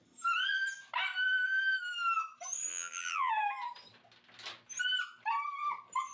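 A puppy whining in high, drawn-out cries that slide up and down: a long whine about half a second in, another that falls away, then a run of shorter whimpers near the end. It is begging for the dog food being prepared.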